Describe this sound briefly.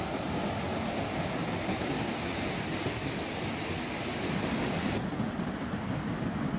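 Flash-flood water rushing in a steady, fast torrent.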